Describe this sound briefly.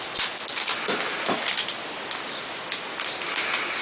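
Yu-Gi-Oh booster packs being handled: irregular crinkles and sharp clicks of the foil wrappers, coming in quick clusters.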